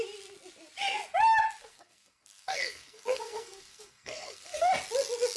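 Women laughing and giggling in several bursts, the loudest about one and a half seconds in.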